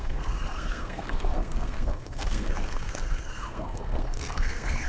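Small waves lapping and splashing against a plastic kayak hull, with wind rumbling on the microphone.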